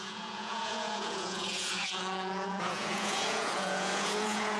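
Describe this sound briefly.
World Rally Cars' turbocharged 1.6-litre four-cylinder engines at full throttle on tarmac, passing close by. Each engine note holds high and drops at each upshift, with several gear changes.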